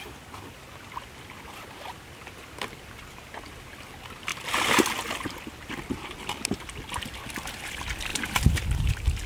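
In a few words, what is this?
fish bucket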